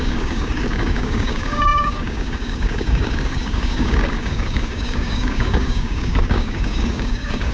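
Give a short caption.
Mountain bike riding over a rocky jeep trail: steady wind rumble on the action-camera microphone, with the bike's chain and tyres rattling and clicking over rock.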